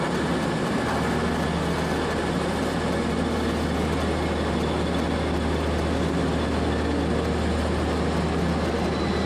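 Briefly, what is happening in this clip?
Class 185 diesel multiple unit's engines running with a steady low drone as the train moves slowly.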